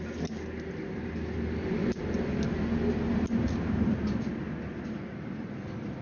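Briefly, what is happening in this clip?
A motor vehicle passing.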